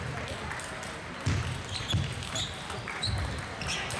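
A table tennis point being played in a sports hall: sharp clicks of the celluloid ball off bats and table, several low thuds of footwork, and brief shoe squeaks over background chatter from the hall.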